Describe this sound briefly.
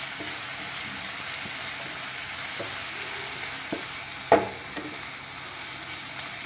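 Chopped onions and ginger-garlic sizzling in oil in a nonstick pan as they are stirred with a wooden spatula.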